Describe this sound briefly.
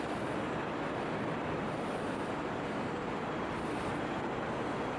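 Steady, loud, even rushing noise of outdoor ambience on a camera microphone.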